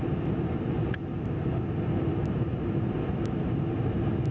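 Steady roar of a Boeing 747's jet engines and rushing air heard inside the passenger cabin on final approach.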